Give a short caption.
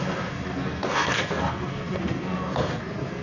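A metal spoon stirring and scraping thick tomato stew in a metal saucepan, with frequent clinks of the spoon against the pan, as tinned tomato paste is worked into the sauce.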